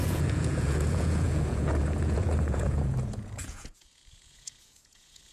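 Toyota pickup truck running on a gravel track: a steady low rumble with hiss that dies away about two-thirds of the way through, followed by near silence.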